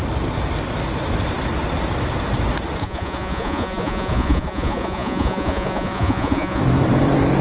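Steady rumble and running noise of a moving vehicle, with a low, even hum that grows louder near the end.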